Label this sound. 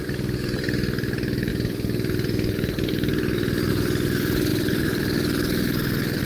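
engine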